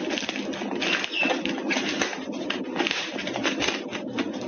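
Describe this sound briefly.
Plastic courier mailer and packing tape being torn open and crinkled by hand.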